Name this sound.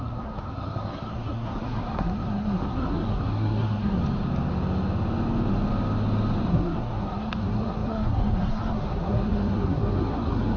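bus engine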